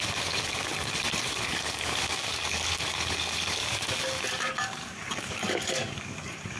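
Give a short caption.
Marinated chicken pieces deep-frying in hot oil in a karahi, a steady sizzle thick with small pops and crackles.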